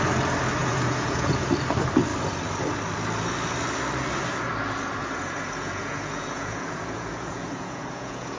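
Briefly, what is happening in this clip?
Road traffic passing the crossing.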